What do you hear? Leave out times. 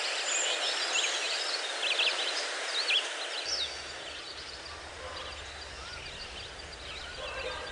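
Birds chirping and calling outdoors.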